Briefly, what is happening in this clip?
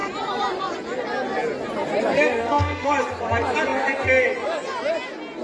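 Speech throughout: several voices talking, with no other sound standing out.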